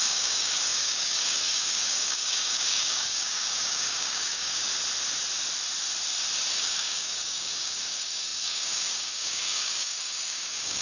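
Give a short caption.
Plasma cutter running, a loud steady hiss of air and arc as it shaves an old weld out of a rusty steel frame rail.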